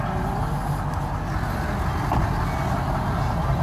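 Steady low rumble of a 2017 Ford F-250 Super Duty running, heard from inside its cab, with a single short knock a little after two seconds in.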